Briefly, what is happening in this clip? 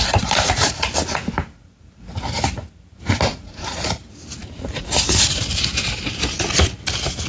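Thin plastic wrapping crinkling and rustling as toy train cars are handled and pulled out of it, in irregular bursts.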